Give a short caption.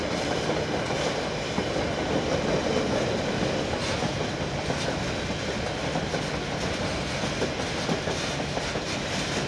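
A Class 70 freight locomotive's V16 diesel engine drones steadily, growing louder as it comes up and passes, with a few higher steady tones over the low note.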